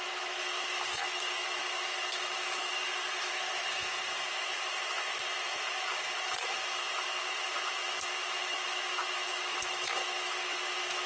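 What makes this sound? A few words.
tape backing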